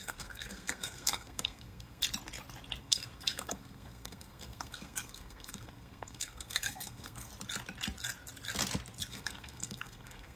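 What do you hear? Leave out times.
Close-miked chewing and biting of tough, dried-out spicy braised meat on the bone, with sharp crunchy clicks throughout.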